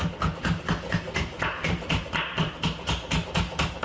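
Rapid, even tapping, about five sharp taps a second.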